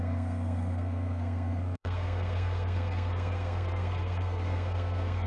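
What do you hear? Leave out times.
MBTA commuter rail diesel locomotive and passenger coaches moving past, with a loud steady low engine drone.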